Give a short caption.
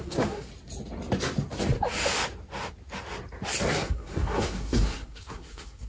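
A dog sniffing in short bursts while it searches for a scent, with a couple of longer runs of rapid sniffing.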